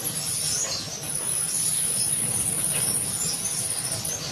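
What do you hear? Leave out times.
Young parrot finches chirping in a cage: many short, high call notes overlapping.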